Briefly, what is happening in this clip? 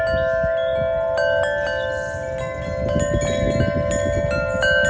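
Wind chimes ringing, many tuned metal notes struck at irregular moments and left to ring and overlap, with gusts of wind on the microphone underneath.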